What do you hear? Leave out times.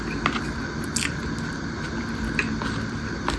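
Close-up eating sounds from a bento.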